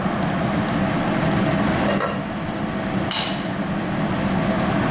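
Tomato meat sauce bubbling at a steady simmer in an uncovered pot, with two short knocks about two and three seconds in.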